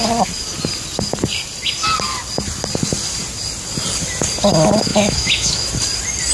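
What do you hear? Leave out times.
Brahma chickens calling in their pen.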